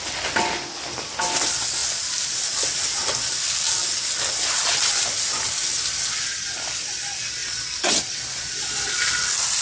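Water from a garden hose running into a container, a steady hiss that starts about one and a half seconds in. A single knock sounds about eight seconds in.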